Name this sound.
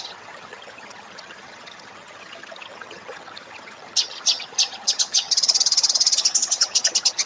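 sparrow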